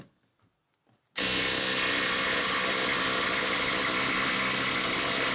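Ryobi P263 impact tool with a 3/8 socket hammering steadily on a lag screw in a wooden board, very loud, starting about one and a half seconds in after a few light handling clicks.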